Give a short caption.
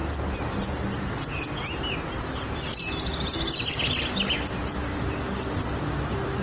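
Common blackbird singing.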